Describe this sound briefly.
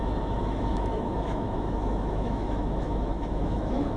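Steady rumble and murmur inside the carriage of a Chinese-built CSR electric multiple unit.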